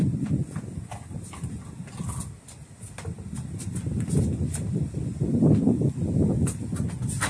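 A soccer ball is kicked and bounces on a concrete patio, with quick knocks and the scuff of sneakers running and stepping. Under these a low rumbling noise comes and goes, loudest near the start and again around five and a half seconds in.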